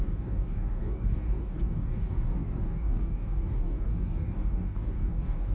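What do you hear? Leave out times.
Car driving at a steady pace: a continuous low rumble of engine, tyre and road noise with no change in pitch or level.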